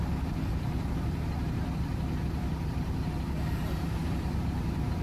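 Heavy diesel engine idling steadily, a low rumble with a fast, even pulse.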